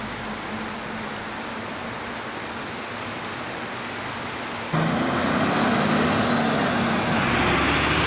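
A steady rushing hiss of background traffic, then after a sudden cut, street traffic close by: a lorry and an articulated city bus passing, their engine noise swelling to its loudest near the end.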